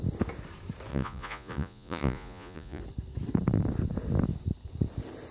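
Plastic-wrapped merchandise and packaging rustling and crinkling as items are moved around in a cardboard box, with irregular small knocks and thumps of handling.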